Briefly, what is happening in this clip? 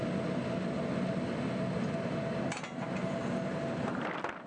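MS Maschinenbau sawmill line running: the saw unit and powered roller conveyor make a steady mechanical noise with a constant whine as sawn boards feed out onto the rollers.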